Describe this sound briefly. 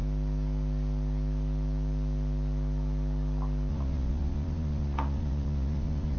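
Steady low electrical mains hum with a stack of overtones, with a few faint clicks and ticks over it.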